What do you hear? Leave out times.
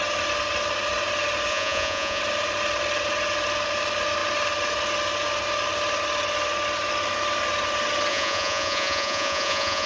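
Mini lathe running with a steady whine.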